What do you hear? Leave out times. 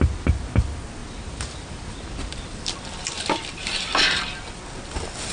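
Wooden-framed bow saw cutting through a birch branch, preceded by a few sharp clicks.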